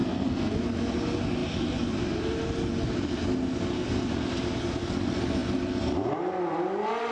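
Sports motorcycle revving hard in a drag-strip burnout, its rear tyre spinning with a rough roar under the engine note. About six seconds in, the tyre noise stops suddenly and the engine settles into a steady held rev.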